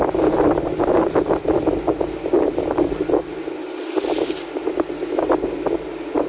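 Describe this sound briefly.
Sea water rushing and splashing against the hull of a boat under way in choppy waves, with wind buffeting the microphone.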